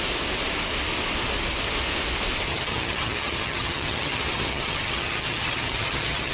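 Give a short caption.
Tall free-falling waterfall: water plunging from a cliff edge into its pool, a steady rushing noise that keeps an even level throughout.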